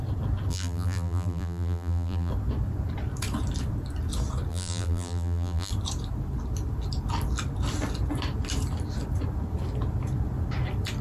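Close-miked chewing of a mouthful of rice and pork curry, with many small wet mouth clicks and smacks and a sharper click about five and a half seconds in, over a low steady hum.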